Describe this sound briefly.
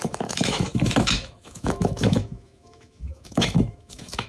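A cat pouncing on and batting a small toy across a wooden floor: a flurry of scuffling, claw scratches and knocks.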